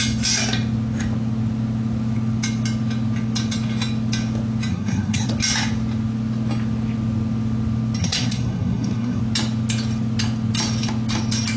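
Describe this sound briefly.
Small metal clicks and clinks of wing nuts being threaded and tightened by hand onto the bolts that fasten a metal kiosk column to its base plate. They come scattered and irregular.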